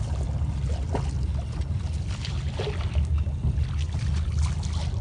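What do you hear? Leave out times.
Scattered light clicks and small splashes over a steady low rumble while a fishing reel is cranked to bring in a hooked small catfish.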